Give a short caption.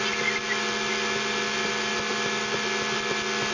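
Electric motor of a homemade wheel-spinning stand running steadily with a constant whine, turning a freshly painted steel wheel.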